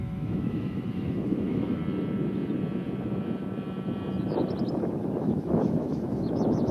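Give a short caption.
The electric motor and propeller of a quarter-scale RC Piper J-3 Cub tow plane run at full power through an aerotow takeoff and climb.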